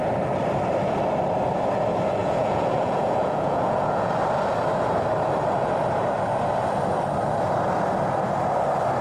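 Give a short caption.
Rolls-Royce Trent 892 turbofans of a Boeing 777-312 running loudly as the jet moves at speed along the runway.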